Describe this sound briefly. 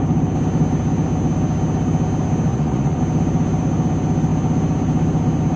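Candy front-loading washing machine in its spin cycle: a steady motor and drum hum with constant whine tones, holding one speed throughout.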